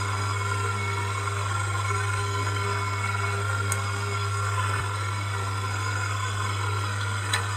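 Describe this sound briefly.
Hand edger's motor running with a steady hum while a plastic (fiber) bifocal lens is held against its spinning grinding wheel, the lens edge grinding with a rasping sound as it is shaped to fit a metal full frame.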